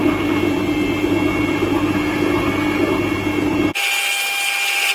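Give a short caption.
Scheppach Tiger 3000VS wet-stone grinder running at a raised speed while a long knife is stropped on its leather honing wheel, a steady motor hum with a whine.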